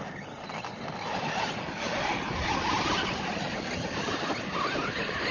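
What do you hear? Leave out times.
Electric RC monster truck climbing a loose dirt hill: motor whine under full throttle, with tyres spinning and spraying dirt.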